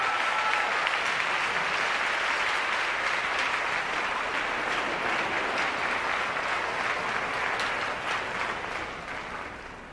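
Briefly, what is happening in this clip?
Audience applauding, dense and steady.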